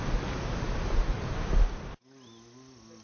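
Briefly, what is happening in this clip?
Wind buffeting an action camera's microphone on a mountain trail: a loud, steady rushing hiss with low rumbling gusts.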